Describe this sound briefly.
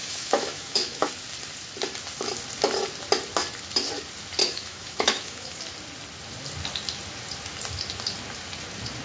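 Rice and vegetables sizzling in a metal wok as they are stir-fried, with a metal spatula scraping and tapping against the pan.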